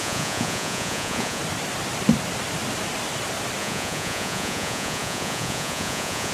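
Steady rushing of falling water from a waterfall, with two brief knocks, one about two seconds in and one near the end.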